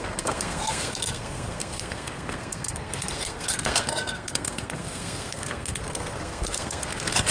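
Wood campfire crackling, with many sharp irregular pops and snaps.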